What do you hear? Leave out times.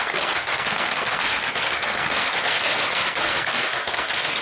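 Long strings of Chinese firecrackers going off in a dense, unbroken rattle of rapid bangs.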